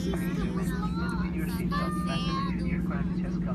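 Jet airliner on the runway just after landing, heard from inside the cabin: a steady engine hum holding one pitch over a low rumble.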